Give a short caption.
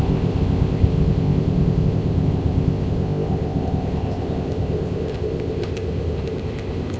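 Airliner cabin noise over the wing of an Airbus A319: a steady rumble from its IAE V2524-A5 engines with a whine on top.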